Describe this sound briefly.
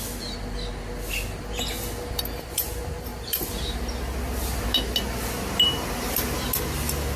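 A metal spoon clinking and scraping against a ceramic bowl and a glass jar as ground spice powder is spooned into the jar.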